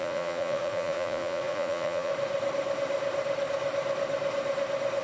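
Bridgeport milling machine running, its end mill cutting out a broken bolt in a Ford six-cylinder head: a steady whine with a constant grinding haze beneath it.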